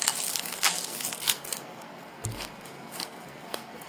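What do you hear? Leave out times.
Biting into a whole raw onion.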